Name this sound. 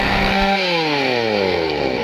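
chainsaw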